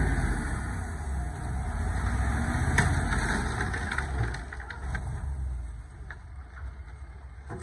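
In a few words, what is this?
dump truck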